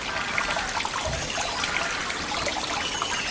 Soundscapes > Nature
Woodlands Europe Spring Small Stream
A subtle and calm recording of a woodland stream in Europe featuring birdsong and trees blowing in the wind.